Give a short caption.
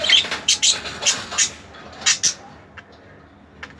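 Budgerigar chirping.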